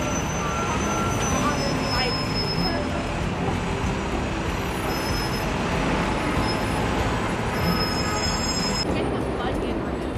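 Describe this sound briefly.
City street traffic: trucks, vans and a bus running close by.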